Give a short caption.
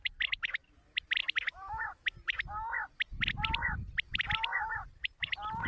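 Recorded quail calls used as a hunting lure.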